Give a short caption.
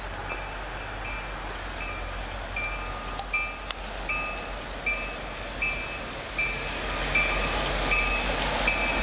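MBTA F40PHM-2C diesel locomotive approaching and passing, its rumble growing louder.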